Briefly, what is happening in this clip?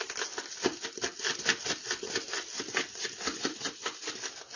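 Onion powder being shaken out of a plastic spice shaker jar.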